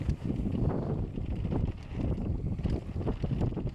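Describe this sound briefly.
Wind buffeting a mountain biker's camera microphone at speed, with the rumble and rattle of the bike riding a dirt trail beneath it; the noise surges unevenly throughout.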